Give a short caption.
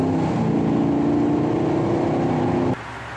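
Chevrolet Camaro SS V8 fitted with Stainless Works headers and stainless exhaust, droning steadily from inside the cabin while driving, its pitch shifting now and then.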